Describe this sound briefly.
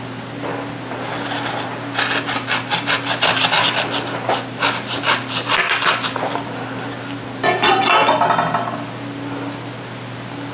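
Kitchen knife sawing through a paperboard Tetra Pak tofu carton on a cutting board.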